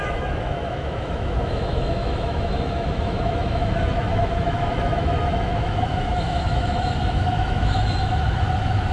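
Metro train on Hanoi's elevated urban railway pulling into the station, a low rumble growing louder as it comes alongside, with a steady whine that slowly rises in pitch.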